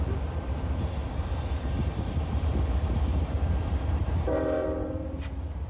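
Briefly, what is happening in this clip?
Diesel freight locomotives running with a steady low rumble while a commuter train passes on the adjacent track.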